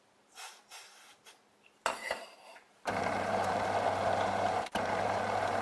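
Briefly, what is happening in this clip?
Bernardo Profi 600 G lathe running in three separate threading passes, each a steady machine noise with a low hum that cuts off abruptly, as a carbide threading insert cuts an M16 x 1.5 fine thread in steel with about a tenth of a millimetre infeed per pass. In the pauses between passes there are short clicks and knocks.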